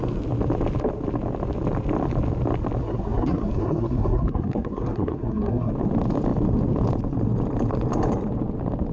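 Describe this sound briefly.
Mountain bike riding down a dirt and gravel trail: a steady rumble of tyres and wind buffeting the camera microphone, with constant small rattles and clicks from the bike over the rough ground.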